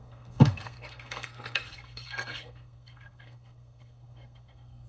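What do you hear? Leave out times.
Light clicks and clinks of a plastic tumbler and vitamin bottles being handled on a kitchen counter.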